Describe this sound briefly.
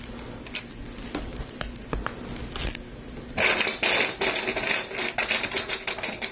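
Hard plastic Lego Technic parts clicking and rattling as pins and panels are handled and pressed together. Scattered clicks run throughout, broken by four longer spells of clattering or scraping.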